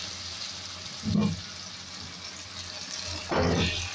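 Tomatoes, carrot and radish sizzling steadily in oil in a metal pan on a medium flame, with a spatula scraping through them twice, about a second in and again, louder, near the end.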